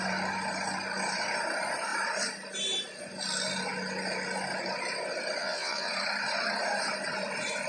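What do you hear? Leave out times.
Railway track tamping machine working: a steady engine and machinery drone.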